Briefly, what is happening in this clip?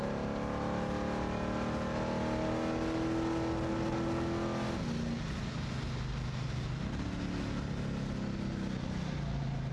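Chevrolet Nova muscle car's engine heard on board at full throttle on a race track.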